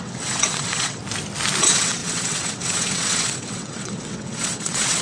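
Plastic sheeting and a zip-lock bag crinkling as a hand shifts a broken transformer bushing insulator lying on them, with a short click about half a second in and a louder one about one and a half seconds in.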